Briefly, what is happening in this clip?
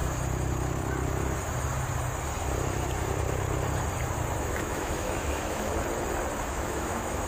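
Steady high-pitched insect buzzing over the low rumble of an Alsthom diesel-electric locomotive as it draws slowly closer.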